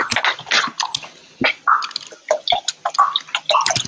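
A plastic water bottle being handled and poured into a pan on the stove: irregular crackles and clicks from the bottle, with a few short splashes of water.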